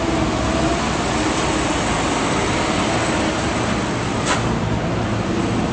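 Roadside traffic: a steady run of vehicle engine and road noise as a pickup moves past, with one sharp click about four seconds in.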